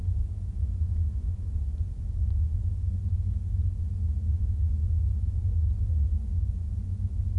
Grybeliai, Lithuania, abandoned car
rusty, abandoned car for some unknown reason left in a meadow in soviet times...now the meadow turned to a young forest...contact mics on the car...does it still dream of highways?
Utenos apskritis, Lietuva, 7 January 2020